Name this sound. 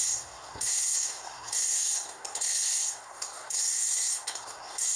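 ratchet wrench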